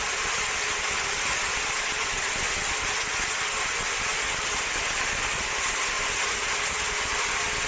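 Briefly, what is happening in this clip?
Vertical high-speed slitting-rewinding machine running steadily while it winds film onto rolls.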